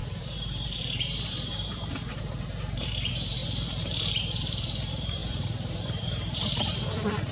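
Forest ambience: a bird calling again and again with short, high whistled notes that step down in pitch, every second or two. A steady low rumble runs underneath.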